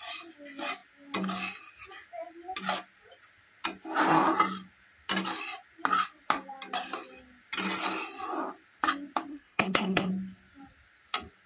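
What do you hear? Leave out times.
Spatula stirring wet chana dal in a metal kadai.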